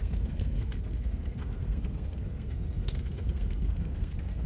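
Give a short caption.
Fire burning with a steady low rumble and a few sharp crackles.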